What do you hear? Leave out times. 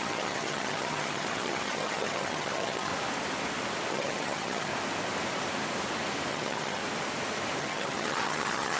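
Heavy rain falling steadily.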